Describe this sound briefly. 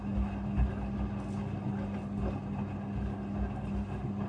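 Front-loading washing machine rinsing a blanket: a quiet trickle of water filling the drum.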